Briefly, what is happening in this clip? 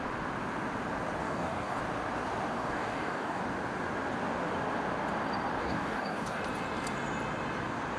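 Steady city road traffic, cars passing on a multi-lane road.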